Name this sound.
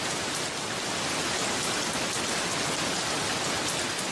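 rain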